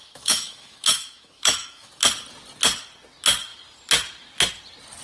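Claw hammer driving a stake for the timber formwork of a concrete footpath: about eight evenly paced blows, one every half second or so, each with a short ringing note.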